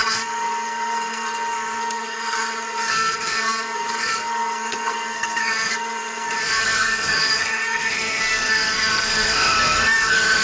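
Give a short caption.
Wood lathe motor running with a steady whine while a turning tool cuts the spinning wooden handle blank.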